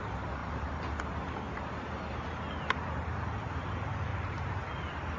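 Steady outdoor background noise: a low rumble with hiss, like distant road traffic. A sharp click comes about three seconds in, and a few faint, short high-pitched chirps sound at times.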